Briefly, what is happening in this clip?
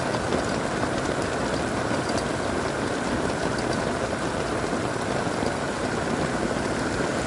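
Steady rain heard from inside an RV, a dense noise full of individual drops ticking.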